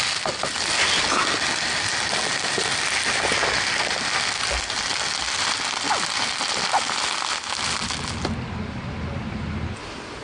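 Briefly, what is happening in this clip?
Korean chive pancake frying in oil in a pan, a steady crackling sizzle with many small pops and spatula scrapes.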